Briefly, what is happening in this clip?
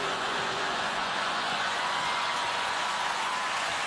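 Large theatre audience applauding, a steady even wash of clapping.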